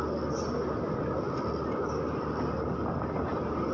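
Steady running noise of a moving passenger express train, heard from on board: an even rumble of wheels on rail with rushing air.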